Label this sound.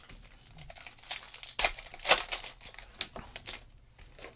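card pack wrapper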